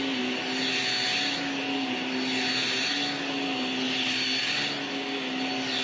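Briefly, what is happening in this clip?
Upright vacuum cleaner running on carpet.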